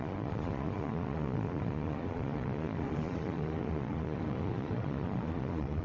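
Steady low rumble of outdoor harbour ambience with a faint hum, even in level throughout.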